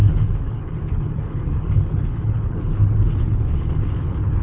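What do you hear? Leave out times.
A car driving along a road, heard from inside the cabin.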